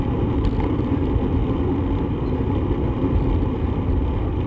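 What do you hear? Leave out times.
Steady wind rush and rumble on the microphone, with road noise, from a bicycle being ridden.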